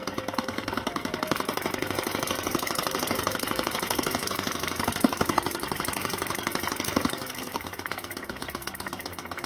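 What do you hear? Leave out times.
Small gas-fired vacuum (flame-licker) engine running on its own.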